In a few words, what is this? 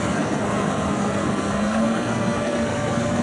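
tractor engine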